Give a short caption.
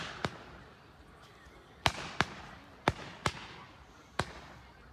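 Fireworks going off in a display of rising gold comets.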